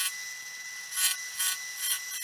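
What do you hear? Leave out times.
Drill bit in a wood lathe's tailstock chuck boring into a spinning wood blank.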